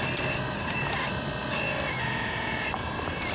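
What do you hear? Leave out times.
Remote-control model excavator working its boom and grapple: a steady high motor whine with a few sharp mechanical clicks.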